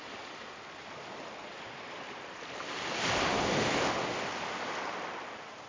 新社村, Fengbin Township - Small pier
Small pier, Sound of the waves, Very Hot weather
Zoom H2n MS+XY